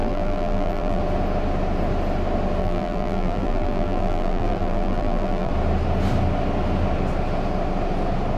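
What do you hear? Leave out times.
Irisbus Agora L articulated city bus heard from inside the passenger cabin while under way: drivetrain whine over road and running noise.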